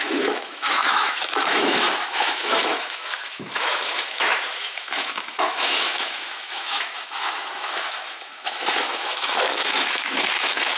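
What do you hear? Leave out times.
Cloth dust bag and plastic wrapping being handled: irregular rustling and crinkling, with a few sharp ticks.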